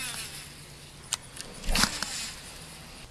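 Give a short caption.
Baitcasting reel cranked in three short bursts, its gears giving a fast zipping buzz as line winds in, with a few sharp single clicks in between.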